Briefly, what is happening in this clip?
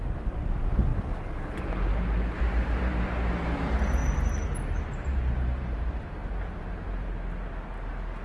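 City street traffic heard from a moving bicycle: a steady rumble of passing cars.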